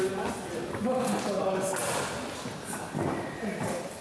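Indistinct background voices echoing in a large sports hall, with one sharp click about halfway through.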